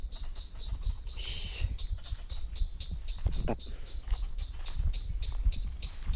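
Insects calling in the background: a steady high-pitched drone with a quick, regular pulsing chirp beneath it, and a brief high call about one and a half seconds in. Low rumbling handling noise on the microphone comes and goes as the bird is turned in the hand.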